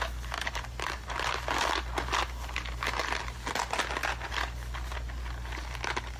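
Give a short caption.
A clear plastic package of craft jewels being squeezed and turned in the fingers: the plastic crinkles while the loose gems inside click against each other, in an irregular, fast run of crackles and small clicks.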